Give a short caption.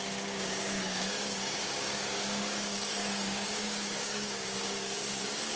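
A John Deere Pro Stock pulling tractor's turbocharged diesel engine runs loud and steady at full throttle while pulling the sled, with a high whistle over it.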